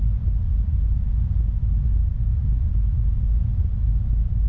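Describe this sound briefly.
Loud, steady low rumble of a ro-ro passenger ferry's engines while it is under way, heard from the stern deck.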